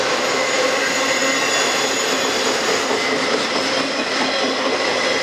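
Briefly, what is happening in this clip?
Autorack cars of a freight train rolling steadily past, steel wheels on rail making a continuous rumble and clatter.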